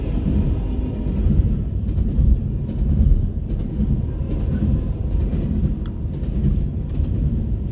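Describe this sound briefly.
Double-stack intermodal well cars rolling past at speed: a loud, steady rumble of steel wheels on the rails, with occasional sharp clicks as the wheels cross rail joints.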